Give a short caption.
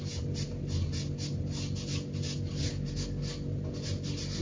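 Soft pastel stick scratching on paper in quick, repeated shading strokes, faint, over a steady low hum.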